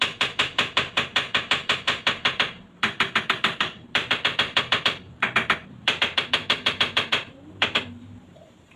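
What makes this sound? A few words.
tile tapping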